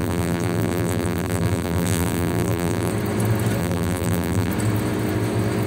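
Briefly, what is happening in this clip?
Aquarium aeration: water bubbling from an air line, over a steady low hum from the tank's pump.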